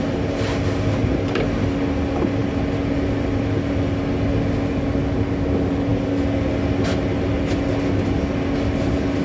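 A steady mechanical hum with one constant tone over a low rumble, and a few faint light clicks, one a bit past a second in and others about seven seconds in.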